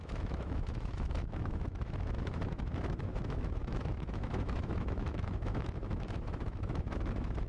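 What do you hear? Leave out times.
Harley-Davidson V-twin motorcycle running at road speed under heavy wind noise on the microphone, a steady low rumble and rush with no letting up.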